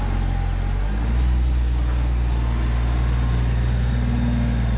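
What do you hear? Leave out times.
Kioti CK3510 compact tractor's three-cylinder diesel engine running steadily as the tractor works its front loader.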